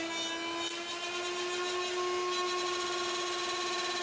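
Nerf Rayven CS-18 flywheel motors spinning on a bench power supply, their whine rising in pitch as the supply is turned up toward 12 volts, double the stock 6, then holding steady. A single click about a second in.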